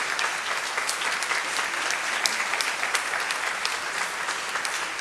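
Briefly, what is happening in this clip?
Audience applause: many people clapping steadily, without a break.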